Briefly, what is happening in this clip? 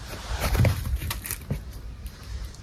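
Jack Russell terrier chewing and gnawing on something, with small crunching clicks.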